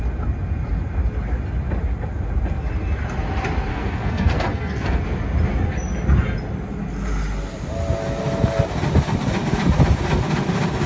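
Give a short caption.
Steam-hauled passenger train of ex-Commonwealth Railways NM-class locomotive and timber carriages rolling past.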